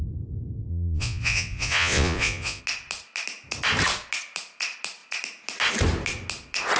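A quick, irregular run of sharp clicks or taps, about four a second, starting about half a second in and stopping just before the end.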